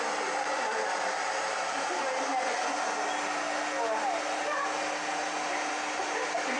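Handheld hair dryer running steadily, blowing hot air through hair wound on a round brush during a blow-dry: an even rush of air over a steady hum.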